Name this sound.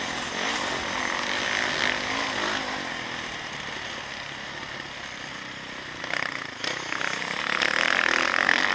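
dirt bike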